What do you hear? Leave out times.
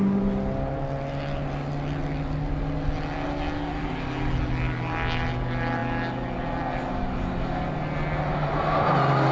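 Historic racing cars' engines revving hard as the cars accelerate past one after another, pitch climbing and dropping back again and again with the gear changes.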